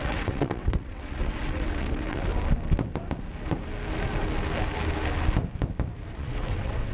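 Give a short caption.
Fireworks display.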